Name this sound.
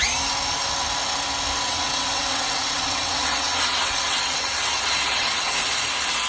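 circular saw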